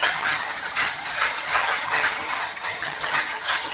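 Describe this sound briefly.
Hail and rain falling on corrugated metal roofing and a concrete floor: a dense, steady patter of many small hits.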